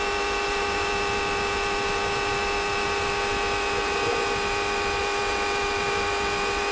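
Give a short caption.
Steady electrical hum and whine from a light aircraft's headset intercom audio feed.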